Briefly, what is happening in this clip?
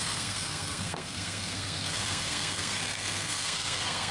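Pork-wrapped vegetable rolls sizzling in oil in a frying pan, with metal tongs clicking against the pan as the rolls are turned.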